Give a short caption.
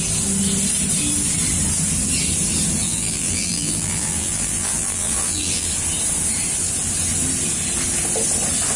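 Kittens play-fighting.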